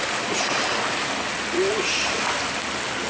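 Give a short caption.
Steady, even hiss of water noise.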